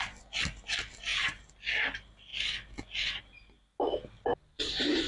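Scouring sponge scrubbing in short rasping strokes, about three a second. About four seconds in there is a sharp knock, followed by a steadier rushing noise.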